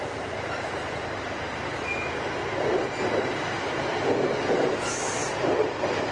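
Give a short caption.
Metro-North commuter trains running through the station, a steady rumble of wheels on rail.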